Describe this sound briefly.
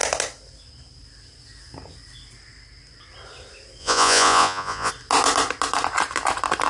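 Small plastic toy kitchen pieces rattling and clattering together as they are handled, in several short bursts of rapid clicks with pauses between.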